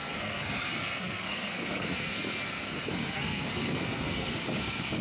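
Twin jet engines of a Boeing 777-200 running loud as the airliner turns onto the runway: a steady rushing noise with an irregular low, crackly rumble underneath.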